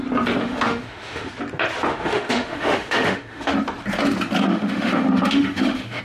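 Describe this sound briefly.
Plastic jar being handled and opened.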